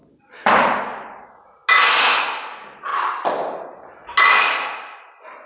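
A pair of 32 kg kettlebells knocking heavily during long cycle (clean and jerk) reps: about five sudden knocks, each trailing off over about a second.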